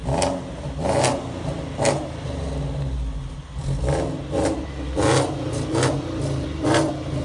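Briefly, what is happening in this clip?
Lada Priora with a loud aftermarket exhaust revving hard and repeatedly, with many sharp exhaust pops and bangs.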